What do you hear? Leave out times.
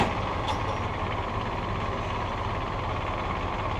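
IHC 423 tractor's diesel engine idling steadily.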